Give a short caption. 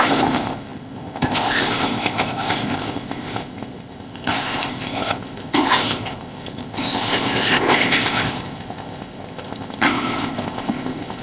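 A metal utensil stirring meatballs and penne in a simmering cream sauce in a stainless steel skillet, scraping against the pan in irregular strokes, with a few sharp clinks.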